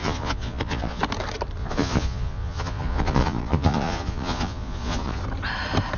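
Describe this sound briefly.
Rummaging through discarded goods in a dumpster: irregular rustling of plastic bags and packaging with small knocks and clatters.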